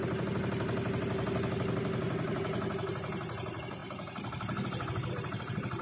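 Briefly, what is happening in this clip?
Engine of a motorized outrigger boat (bangka) running steadily with a fast even pulse.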